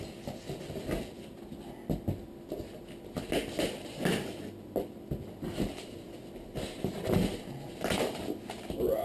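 Cardboard shipping box being cut and torn open with a small knife: irregular crackles, rips and sharp knocks as the stiff cardboard flaps are bent and pulled apart, the loudest about seven seconds in.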